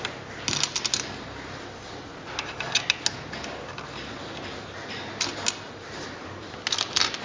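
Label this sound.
toy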